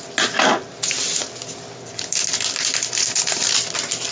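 Foil trading-card pack wrapper being torn open and crinkled by hand. There are a few short rustles, a brief tearing hiss about a second in, then a run of dense crinkling from about two seconds in.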